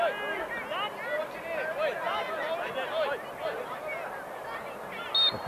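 Several players' voices shouting and calling to each other across the pitch, overlapping and distant. A short, steady, high referee's whistle blast sounds about five seconds in, signalling the free kick to be taken.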